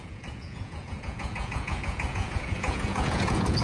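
An engine running steadily, growing louder near the end.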